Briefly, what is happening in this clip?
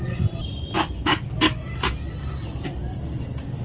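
Young jackfruit being sliced into small pieces against a bonti, the upright kitchen blade.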